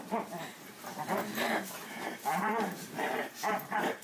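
Husky vocalizing: a string of short calls, each bending up and down in pitch.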